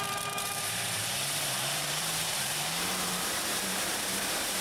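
Multi-engine modified pulling tractor running at full power down the track under load, a loud dense engine noise whose pitch wavers up and down, with the front wheels lifting. A steady horn tone sounds during the first second.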